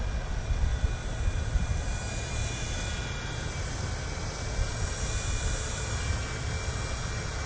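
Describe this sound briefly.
Small WLtoys V911 fixed-pitch RC helicopter's electric motor and rotors whining steadily as it flies, the pitch drifting a little. Wind rumbles on the microphone underneath.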